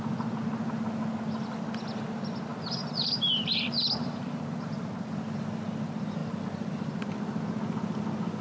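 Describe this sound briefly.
Small birds chirping in quick, high twittering bursts, about four bursts spread through, over a steady low rumble.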